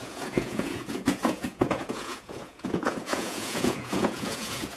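Cardboard box being opened and handled by hand: scraping, rustling and scattered knocks, with a longer sliding rasp about three seconds in.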